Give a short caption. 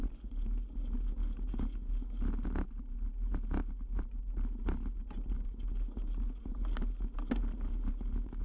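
Mountain bike rolling over a rocky gravel trail, picked up by a handlebar-mounted camera: a loud, steady rumble of tyre and frame vibration with frequent sharp clicks and knocks as the wheels hit stones and parts rattle.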